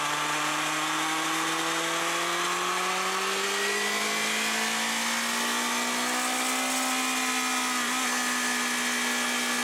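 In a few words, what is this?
motorcycle engine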